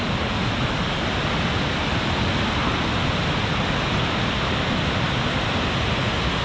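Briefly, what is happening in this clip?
Steady, even rush of a waterfall.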